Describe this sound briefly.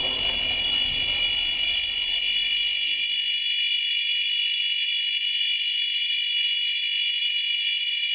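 Steady high-pitched drone made of many close tones, with a chirring, insect-like quality.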